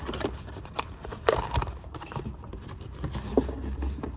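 Small paperboard burger box being folded shut and handled, with light clicks, taps and scrapes of card against card and the tabletop.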